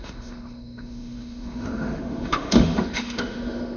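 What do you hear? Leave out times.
Snap-on steel toolbox drawer being pushed shut along its slides.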